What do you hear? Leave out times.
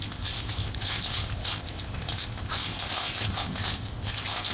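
Plastic Indomie Mi Goreng seasoning sachets crinkling and crackling as they are cut open with scissors and squeezed and shaken out over the noodles.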